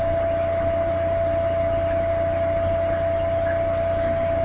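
Steady background room tone: a low hum and a steady mid-pitched whine under a continuous high trill that pulses rapidly and evenly, with no distinct knocks or strokes.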